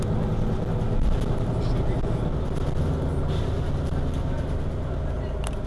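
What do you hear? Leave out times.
Diesel engine of a Mercedes-Benz Citaro city bus running, its drone rising and falling in level several times as the load changes, with a few short knocks.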